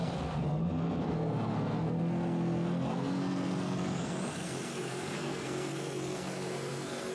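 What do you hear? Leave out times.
Unlimited Super Stock pulling tractor's turbocharged engine running flat out under the load of the sled.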